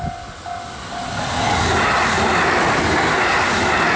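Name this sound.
train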